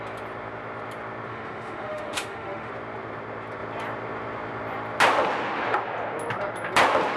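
Two shots from a Tokarev TT-33 pistol in 7.62×25mm, about two seconds apart in the second half, each followed by a long echoing tail. A fainter sharp crack comes earlier, about two seconds in.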